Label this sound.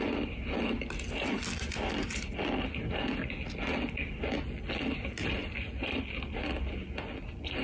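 chewing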